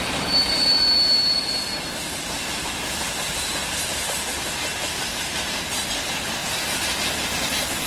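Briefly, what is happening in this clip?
Freight train wagons rolling past, their wheels running steadily over the rails.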